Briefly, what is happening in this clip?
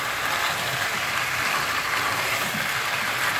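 Sliced potatoes with onion, carrot and mushrooms frying in oil in a pot, a steady even sizzle as they are stirred with a spatula.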